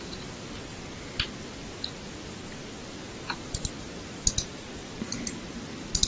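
Computer keyboard keystrokes: scattered, irregular key clicks, some in quick pairs, as a username and password are typed.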